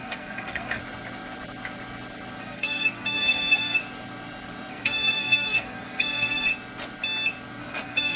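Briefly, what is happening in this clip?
A 1999 Dell Dimension XPS T550's PC speaker beeping over a steady low hum.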